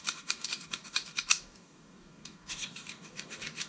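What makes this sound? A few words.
scrubbing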